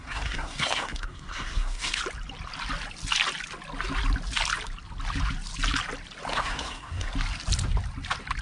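Wooden paddle stroking through calm sea water beside a small outrigger canoe: a swish and splash that comes again every second or so.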